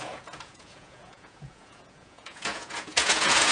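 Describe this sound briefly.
Handling noises from a small wooden portable gramophone case being set down and opened.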